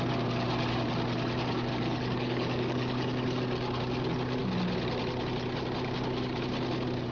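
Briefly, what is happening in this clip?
International bulldozer's engine working under load as it pushes into and crushes cars.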